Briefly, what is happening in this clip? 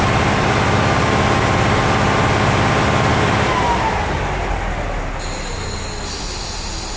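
Cummins DMF14HZ diesel engine of a KiHa 47 railcar being revved while the car stands still, held at high revs.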